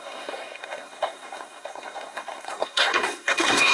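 A dog eating from a stainless steel bowl, a soft patter of chewing and bowl contact. About three seconds in, cookware clatters loudly as it is pulled out of a kitchen cabinet.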